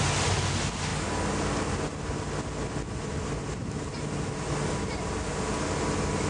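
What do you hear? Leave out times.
Motorboat engine running with a steady hum, under wind buffeting the microphone and rushing water.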